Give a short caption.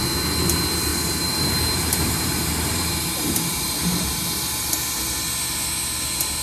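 Railroad turntable driven by its 25-horsepower electric motor, turning a steam locomotive.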